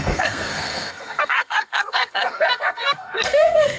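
Water splashing as a man runs onto a floating foam water mat, followed by a fast burst of laughter.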